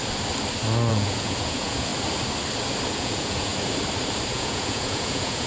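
Steady rush of a waterfall's falling water, with one short vocal sound from a person about a second in.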